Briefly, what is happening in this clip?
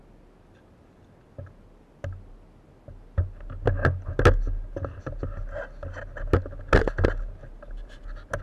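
Irregular clicks, knocks and dull thumps of footsteps in rubber clogs on wet rocks and of a speargun, fins and other diving gear bumping together, heard close up as handling noise on a head-mounted camera.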